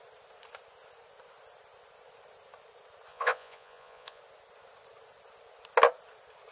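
Small clicks and handling sounds of a wire stripper/crimper and plastic wiring connectors being worked by hand, with two louder clacks about three and a half and six seconds in.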